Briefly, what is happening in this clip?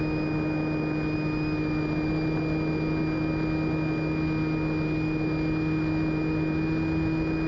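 FPV Raptor model plane's electric motor and propeller running at a steady hum, heard from the plane's own camera with wind rushing past.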